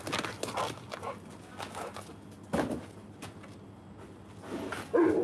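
Dog play-scuffling on concrete paving, with footsteps, and a single short bark from the American bully dog about five seconds in.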